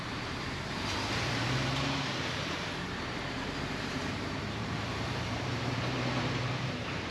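Truck engine running, heard from inside the cab while the truck moves slowly, under a steady hiss; the engine note rises about one and a half seconds in and drops away near the end.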